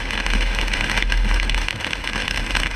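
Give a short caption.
Heavy rain drumming on a car's roof and windshield, heard from inside the cabin while driving, with tyres hissing on the wet road over a steady low rumble.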